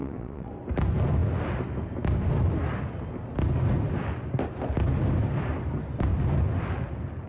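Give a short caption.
Aerial firework shells bursting overhead.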